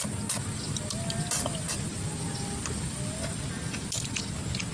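Sharp sucking slurps as the meat of paddy-field snails (tutut) in broth is sucked out of the shells, about six short clicks, most in the first two seconds and one more near the end.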